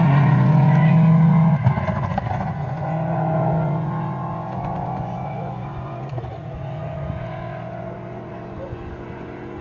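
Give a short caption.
Rally cars accelerating hard past at speed, one after the other. First a classic Porsche 911.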